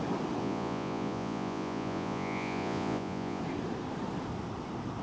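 Ocean surf breaking and washing up the beach: a steady rushing noise of waves.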